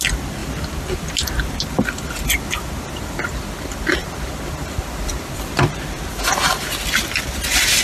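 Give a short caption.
A person chewing cheesy curly fries.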